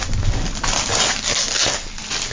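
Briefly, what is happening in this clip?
Plastic shrink-wrap film being peeled off a cardboard box and crumpled: an irregular crinkling and tearing.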